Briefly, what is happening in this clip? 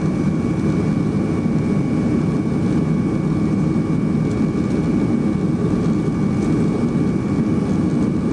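Steady jet engine and airflow noise inside a Boeing 737 cabin during the climb after takeoff: a loud, even rumble.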